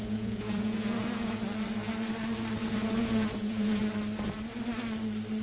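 Multirotor drone's brushless motors and propellers humming steadily, picked up close by the drone-mounted camera, with a thin steady high whine over the hum.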